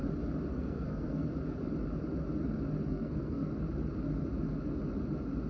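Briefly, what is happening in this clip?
Cosori electric glass kettle heating water.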